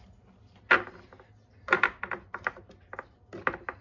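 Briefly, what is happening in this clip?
A scattered run of light clicks and knocks: celery sticks being packed into clear plastic storage containers and the containers and lids being handled.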